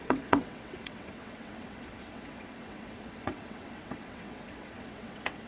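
A few scattered small clicks and taps of metal parts as a Singer sewing machine's safety clutch is fitted back onto its lower shaft by hand.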